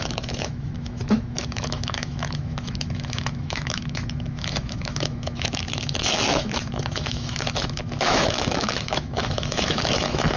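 Foil wrapper of a Panini Prizm baseball card pack crinkling and crackling as hands pull it open and slide the cards out. There are two louder crinkling rustles about halfway through, and the sound dies down near the end.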